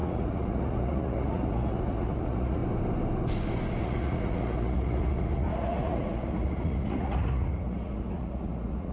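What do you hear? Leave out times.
Running sound inside a JR West 201 series chopper-controlled EMU's motor car.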